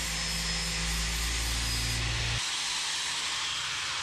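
Angle grinder grinding the tops of a set of clamped steel pieces to even up one that is a little crooked: a steady hiss of the disc on metal. About two and a half seconds in, the lower hum drops away and the grinder runs on more lightly.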